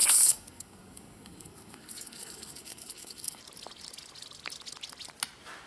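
Compressed air from a blow nozzle hissing through a removed oil pressure switch, which cuts off suddenly about half a second in. Faint scattered ticks and crackles follow as oil bubbles in the switch. Air getting through like this shows the switch is bad and leaking oil.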